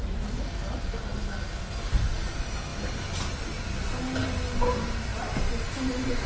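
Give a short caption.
Espresso Book Machine running with a steady low mechanical rumble and hiss.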